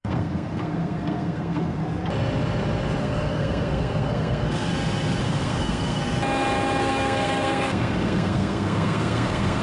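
Shipboard machinery running, likely the deck crane lifting a boat: a steady low rumble with whining tones that change abruptly in steps. It starts about half a second in and cuts off suddenly near the end.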